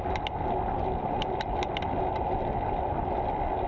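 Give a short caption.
Steady rushing noise of wind and tyres on a moving bicycle.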